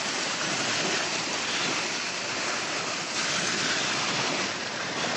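Small Black Sea waves breaking and washing up the sand as a steady surf rush, with one louder wave about three and a half seconds in.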